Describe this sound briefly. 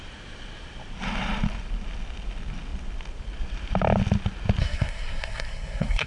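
Wind on the microphone and waves lapping at the shore, with a handful of sharp knocks and scrapes from a small action camera handled close to the sand.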